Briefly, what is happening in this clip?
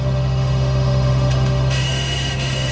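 Diesel engines of a JCB 3DX backhoe loader and a farm tractor running while they work the pit.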